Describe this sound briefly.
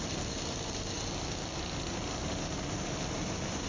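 Fire engine running steadily as it pumps water to a hose line, with the hiss of the hose stream spraying onto pavement. The steady low drone is under it throughout.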